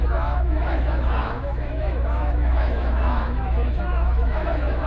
Tamsui District, New Taipei City - Tourists and protest
A lot of tourists, Protest crowd walking through
Please turn up the volume a little. Binaural recordings, Sony PCM D100+ Soundman OKM II